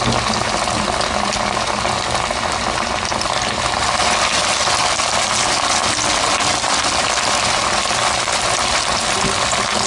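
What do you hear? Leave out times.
Batter-coated chicken wings deep-frying in hot oil in a pan: a steady sizzle full of small crackling pops. It grows louder in steps as more pieces go into the oil.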